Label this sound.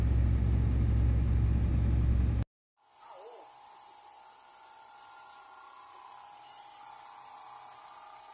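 diesel engine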